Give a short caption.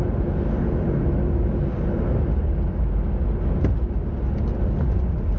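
Steady low rumble of wind and road noise on a moving camera's microphone while riding along a road, with a few faint ticks.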